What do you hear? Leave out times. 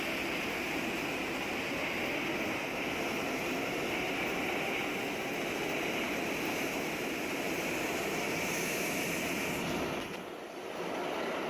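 R62A New York City subway train pulling out of the station and picking up speed past the platform, its wheels and motors running loud and steady.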